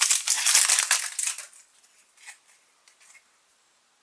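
Foil wrapper of a LEGO Ninjago trading-card booster pack crinkling as it is torn open, dense crackle for about a second and a half, then only a few faint ticks as the cards are handled.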